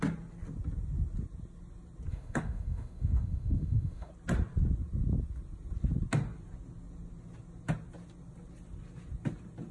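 Plastic bottle being flipped repeatedly and landing on concrete stepping stones: six sharp knocks, spaced about one and a half to two seconds apart. The loudest come near the start and about two-thirds through, with a low rumbling noise between them.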